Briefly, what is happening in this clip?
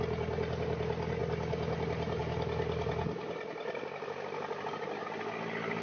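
Motor cruiser's engine running steadily as the boat passes close by.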